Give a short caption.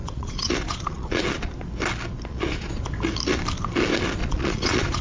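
Someone biting into and chewing a Nestlé Crunch bar, milk chocolate with crisped rice.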